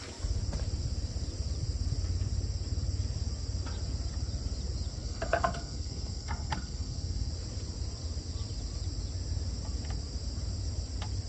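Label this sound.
rooster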